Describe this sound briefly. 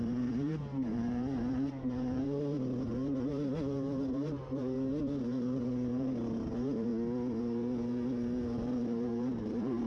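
Off-road vehicle engine pulling hard on a loose dirt climb.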